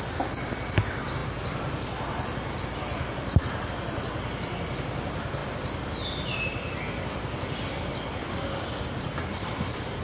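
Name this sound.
crickets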